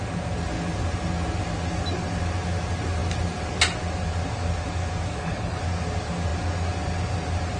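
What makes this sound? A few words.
rework station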